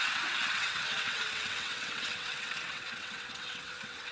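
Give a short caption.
Dosa batter sizzling on a hot tawa, the hiss fading steadily as the ladle spreads it outward in circles, with a soft scrape of the ladle on the pan.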